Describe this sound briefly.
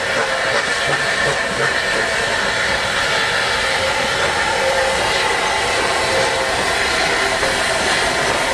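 Steam locomotive starting away.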